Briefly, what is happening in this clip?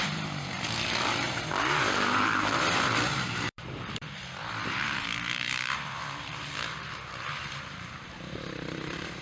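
Motocross bikes racing on a dirt track, engines revving up and down through jumps and corners.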